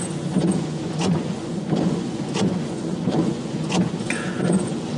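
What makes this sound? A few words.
turn signal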